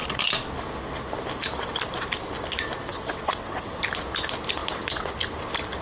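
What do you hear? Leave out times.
Close-miked eating sounds of someone chewing grilled clams: irregular sharp wet clicks and smacks from the mouth, with a metal spoon scraping and tapping against the clam shells.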